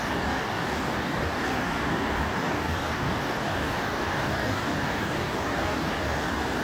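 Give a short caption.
Fast mountain river rushing: a steady, unbroken noise of running water.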